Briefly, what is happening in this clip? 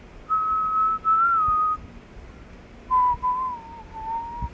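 A person whistling a slow tune: single clear notes rising and falling in short phrases, with brief pauses between them.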